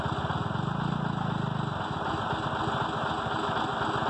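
Diesel engine of a small narrow-gauge sugar-cane railway locomotive running steadily at low revs, with a low hum that swells briefly about a second in.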